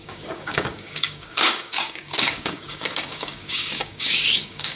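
Hands handling a keyboard guard's printed card insert and plastic packaging: several sharp clicks and taps around the middle, then two short bursts of paper and plastic rustling near the end.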